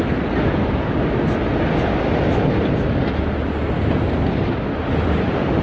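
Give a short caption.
Intercity bus cruising at highway speed, heard from inside the driver's cab: a steady mix of engine rumble and tyre and road noise.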